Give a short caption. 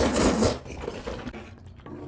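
Ramyeon noodles in spicy broth being slurped, over and over.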